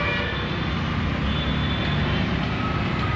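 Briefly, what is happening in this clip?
Road traffic with a vehicle engine running close by, loud and steady.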